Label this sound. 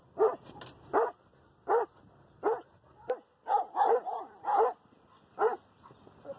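dog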